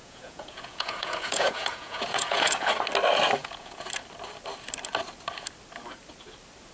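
Handling noise and movement as the camera is picked up and carried: a run of rustling, scuffing and sharp clicks, loudest from about a half to three and a half seconds in. A few scattered clicks follow, one sharp click about five seconds in.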